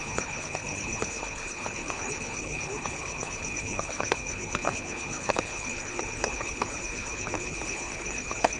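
Crickets trilling steadily and faintly, with scattered light clicks.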